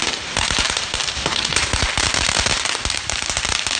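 Unicorn-shaped novelty fountain fireworks crackling as they burn: a dense, irregular run of sharp pops and crackles that stops near the end.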